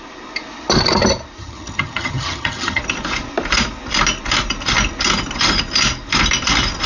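Ratchet wrench clicking in an even run, about three clicks a second, as the differential's pinion nut is worked loose, after a couple of sharp knocks from the tools near the start.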